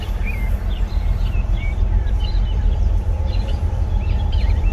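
Outdoor background: a steady low rumble with faint, scattered bird chirps throughout.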